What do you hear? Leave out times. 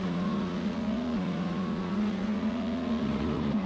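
Pro Stock drag car's V8 engine heard from inside the cockpit.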